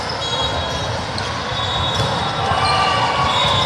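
Echoing din of volleyball play in a large hall: a ball being struck and bouncing on the courts, with short high squeaks and voices in the background.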